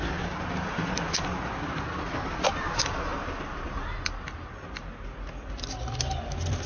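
Light clicks and taps of an opened Samsung Galaxy A8 Plus being handled by fingers, with one sharp click about two and a half seconds in and a quick run of small clicks near the end, over a low background rumble.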